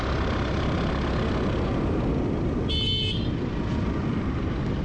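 Scooter running along at road speed with heavy wind rush on the microphone. About three seconds in, a brief high-pitched horn toot, and the sound drops out abruptly for a moment near the end.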